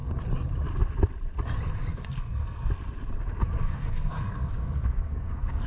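Steady low rumble of wind and water around a small fishing boat at sea, with a few brief hissing noises.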